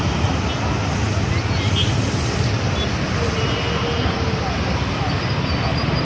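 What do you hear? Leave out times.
Airbus A330-200 jet airliner passing low overhead on final approach.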